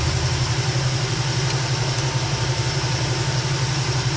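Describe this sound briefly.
Steady low drone of shop machinery running, with a fast, even throb.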